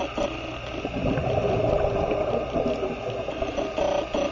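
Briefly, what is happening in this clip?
A scuba diver's breathing heard underwater.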